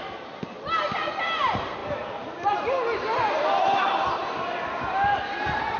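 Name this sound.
punches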